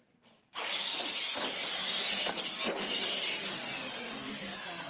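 Two radio-controlled monster trucks launching off the start line about three-quarters of a second in and racing flat out. Their electric motors whine and their tires rush over a hard hall floor, loud and steady until the end.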